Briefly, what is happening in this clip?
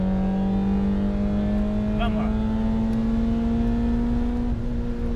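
Citroën Saxo Cup race car's engine heard from inside the cabin at speed on track.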